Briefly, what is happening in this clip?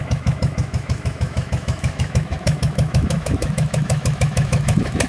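Wolseley WD2 stationary engine running steadily with an even beat, belt-driving a small pump.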